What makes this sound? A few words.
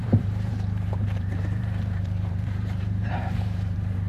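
microphone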